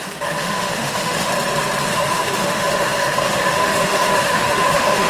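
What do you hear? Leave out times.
Thermomix food processor running its blade at speed to chop cheese finely.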